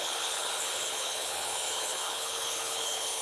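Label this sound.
circular saw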